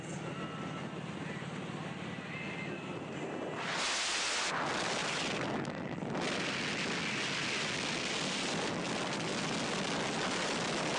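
Kawasaki Vulcan motorcycle cruising at road speed, its engine a steady low hum under the road noise. About three and a half seconds in, loud wind buffeting on the microphone takes over and drowns most of it.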